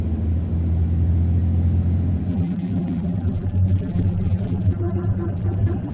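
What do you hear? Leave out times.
Mercedes-Benz OC500RF 2542 coach's straight-six diesel engine droning under way, heard from inside the passenger cabin.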